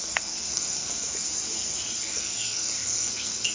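Steady, high-pitched chorus of insects buzzing in the trees, with a few faint bird chirps in the second half.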